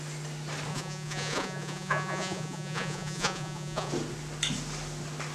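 Scattered light knocks, creaks and rustles as a person gets up from a metal folding chair and steps onto a cloth sheet spread on the floor, over a steady low hum.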